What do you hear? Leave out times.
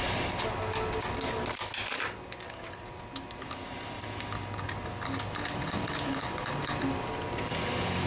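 Small sharp clicks and taps of a screwdriver, Torx screws and a laptop hard drive being handled while the drive's side mounting screws are removed.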